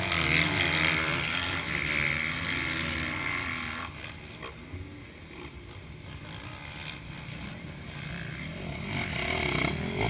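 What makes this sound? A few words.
motorcycle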